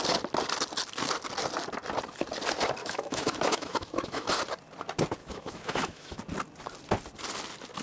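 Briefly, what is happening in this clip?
Plastic packaging bags crinkling and rustling as plastic-wrapped speakers and bagged cables are handled and lifted out of their box.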